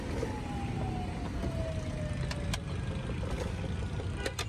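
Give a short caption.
Steady street traffic rumble.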